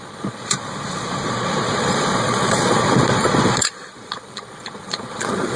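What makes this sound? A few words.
cigarette smoking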